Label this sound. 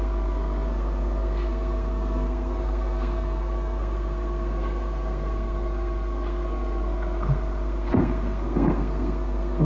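hum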